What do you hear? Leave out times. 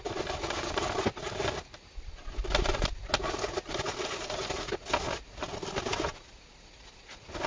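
Hand-sanding a soft gamari-wood plate stem with sandpaper: rasping back-and-forth strokes in long runs, broken by a few short pauses.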